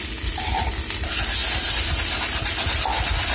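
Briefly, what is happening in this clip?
Metal tongs stirring condensed cream of mushroom soup into hot beef broth and onions in a stainless steel skillet, with the liquid sizzling steadily underneath.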